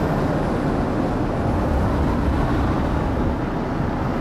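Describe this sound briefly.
Volvo L260 wheel loader's diesel engine running as it pulls away after dumping crushed stone into a truck trailer.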